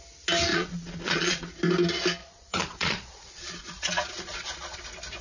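Wet tissue paper being pulled out of a Honda generator's metal fuel tank: bursts of scratching and rubbing against the metal. Two sharp knocks on the tank come about three seconds in, followed by quieter scraping.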